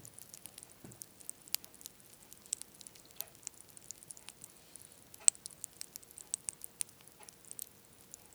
Sound effects > Objects / House appliances
crackling seeds
Seeds are popping / snapping / crackling, emittting their high-pitched clicks, just after they got roasted. In the background, the regular tic-tac of a wall clock. 2 x EM272 Micbooster mics, Tascam FR-AV2
click, crack, crackle, pop, roast, seeds, snap, snapping